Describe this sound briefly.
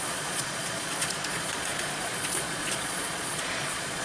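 Light clicks and taps of a flux syringe being handled over a circuit board, against a faint steady hiss.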